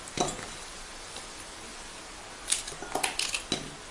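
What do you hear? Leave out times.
Fresh long green peppers snapped into pieces by hand.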